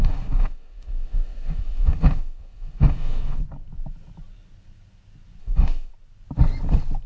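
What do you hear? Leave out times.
Battery-powered 12-volt ride-on toy four-wheeler driving over pavement: a low rumble and rattle with many sharp knocks as it jolts along.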